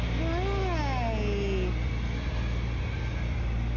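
A steady low rumble with one long, drawn-out vocal sound over it that rises and then falls in pitch.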